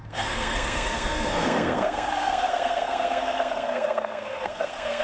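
Smash cordless hammer drill driving a hole saw through a steel sheet: the motor starts about half a second in and runs on under load, its whine slowly dropping in pitch over the harsh noise of the saw teeth cutting the metal.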